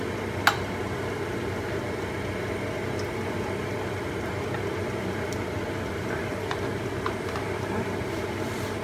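Steady running noise of a gas hob heating water with lemongrass in a wok, with a faint hum underneath. A metal spoon clinks sharply once about half a second in, and there are a few faint light taps later.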